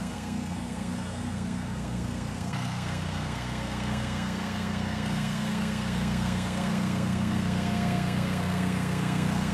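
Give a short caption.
Portable ground heater cart running steadily.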